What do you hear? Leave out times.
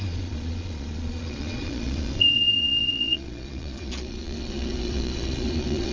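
Case IH 1680 combine running and harvesting, heard from inside the cab as a steady low rumble.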